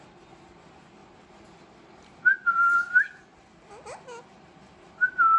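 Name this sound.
parakeet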